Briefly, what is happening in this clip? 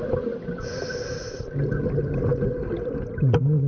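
Diver breathing through a regulator underwater.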